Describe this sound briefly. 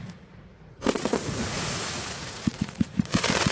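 Corona Killer 318-shot firework cake firing: volleys of shots launching and bursting over a crackling hiss.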